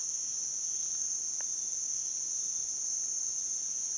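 Insects in the trees keeping up a steady, unbroken high-pitched drone, with a faint click about one and a half seconds in.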